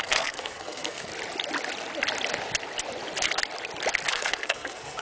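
Seawater splashing and sloshing at the surface, dense with sharp pops and crackles, as a crowd of fish feeds on a banana held in the water.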